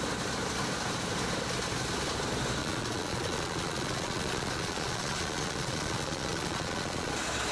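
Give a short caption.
Pezzolato PTH500 wood chipper, driven by a Fiat 140-90 tractor's diesel engine, running steadily while it chips eucalyptus prunings fed in by a crane grapple.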